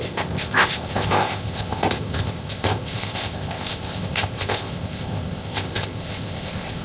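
Light scattered clicks and taps from spreading whipped cream over a sponge cake layer with a spatula and handling the bowls, over a steady low hum.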